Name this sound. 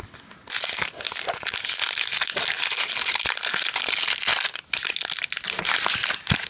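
card pack wrapper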